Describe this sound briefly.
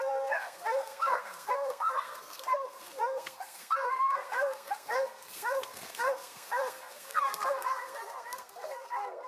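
A pack of bear hounds barking and baying together at the foot of a tree, many voices overlapping: the tree bark that tells the hunters a black bear is treed.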